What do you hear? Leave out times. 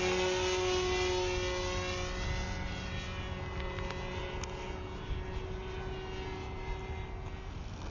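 O.S. .40 engine of a Hobbico Superstar 40 radio-controlled airplane buzzing steadily in flight.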